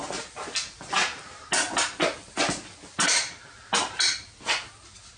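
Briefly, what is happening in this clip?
Irregular sharp metallic clicks and knocks from a model aero engine and its stand being handled and readied for starting, not yet running.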